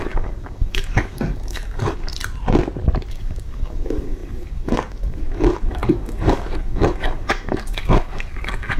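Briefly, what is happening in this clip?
Close-miked crunching and chewing of shaved ice coated in matcha and milk powder: a dense, irregular run of crisp crunches as mouthfuls of ice are bitten and chewed.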